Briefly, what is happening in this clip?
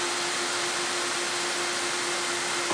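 A shop dust-collection vacuum runs with a steady hum.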